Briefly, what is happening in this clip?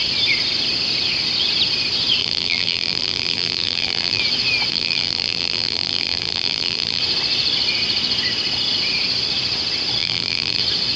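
An evening chorus of insects gives a steady high drone.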